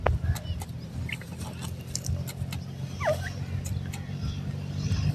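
Grey francolin dust-bathing in dry soil, with soft scuffing and a few light ticks of grit over a steady low hum. A couple of faint thin chick peeps come through, one falling in pitch about three seconds in.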